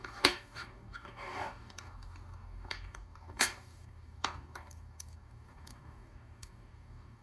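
Small sharp clicks and taps of a thin steel chainsaw brake band being handled and hooked onto the chain brake lever linkage, the loudest click about three and a half seconds in. A steady low hum runs underneath.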